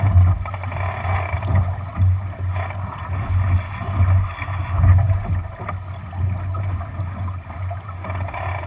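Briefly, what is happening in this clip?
Water rushing along the hull of a Lightning sailboat running under spinnaker, under an uneven low rumble of wind buffeting the camera's microphone.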